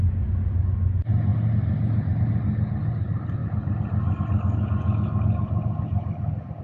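Low steady rumble of outdoor background noise, like distant engine or traffic hum, with no voices. It changes abruptly about a second in and fades a little near the end.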